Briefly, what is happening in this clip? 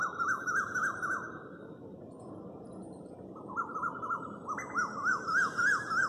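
A cuckoo crying over and over.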